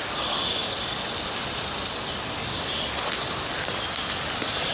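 Steady outdoor background noise, then a few footsteps on a hard path starting about three seconds in.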